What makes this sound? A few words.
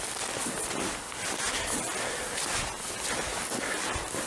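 footsteps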